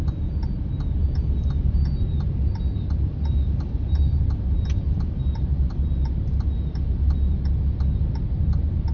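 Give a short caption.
Car driving on the road, heard from inside the cabin: a steady low rumble of engine and tyre noise.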